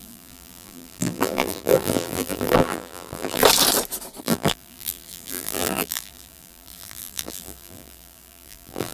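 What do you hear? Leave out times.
Cardboard doors of an advent-calendar box being torn open, with scattered light scrapes, crinkles and taps as small toys are handled.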